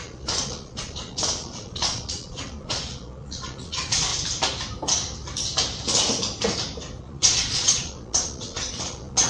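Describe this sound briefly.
Small toy building blocks clattering and clicking as hands rummage through them and fit pieces together, in many short, irregular bursts.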